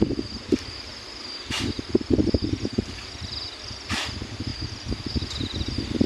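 Hand-shoveling of river sand: the shovel crunches and scrapes into the pile in repeated bouts. Shovelfuls are thrown into the dump truck bed twice, each landing with a short, sharp hiss. Insects chirp steadily behind.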